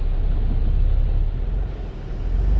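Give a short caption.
A vehicle driving along a gravel dirt road.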